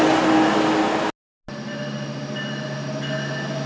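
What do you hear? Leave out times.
Metrolink commuter trains on the rails, one after the other. The first draws near and passes, its diesel locomotive and wheels growing steadily louder with clicks from the rails.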